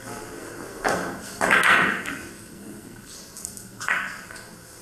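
Billiard shot on a carom table: the cue tip strikes the cue ball about a second in, then a quick, louder cluster of ivory-like clacks as the balls collide. A single further click follows about four seconds in.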